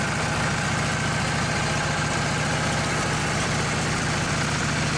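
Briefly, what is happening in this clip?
Portable band sawmill running at speed, its engine droning steadily as the band blade cuts through a log.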